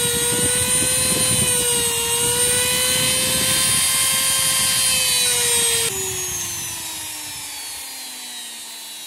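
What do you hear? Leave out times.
Dremel rotary tool running at high speed with a steady whine, its bit grinding into the wood as eye sockets are cut into the carving.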